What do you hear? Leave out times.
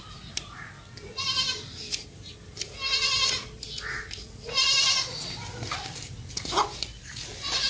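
Goats bleating.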